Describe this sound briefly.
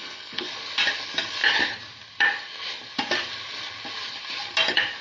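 Carrot pieces frying and sizzling in a pan while being stirred, with frequent scrapes and taps of the utensil against the pan.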